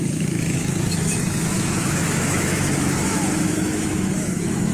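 Motorcycle and truck engines running close by in slow street traffic, a loud, steady drone with voices mixed in.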